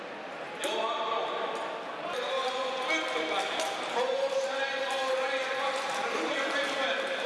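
A man's voice echoing over loudspeakers in a large indoor rink, with drawn-out words, and a few sharp clicks scattered through it.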